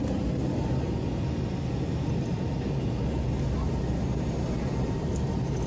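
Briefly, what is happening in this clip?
Cabin noise of an Embraer E190 taxiing.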